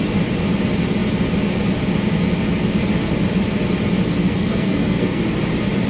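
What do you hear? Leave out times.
Steady low drone of a heavy diesel excavator engine working under load.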